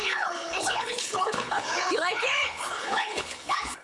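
Several children squealing and shouting excitedly, high voices sweeping up and down and overlapping, dying away near the end.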